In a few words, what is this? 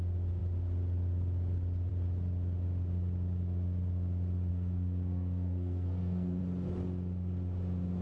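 aircraft engine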